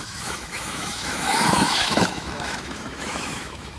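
Agama Racing A8Te radio-controlled off-road car driving on a dirt track. Its motor whine swells and drops in pitch as it passes close, loudest about two seconds in, with a hiss of tyres on loose dirt.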